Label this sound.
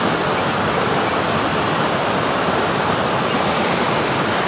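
river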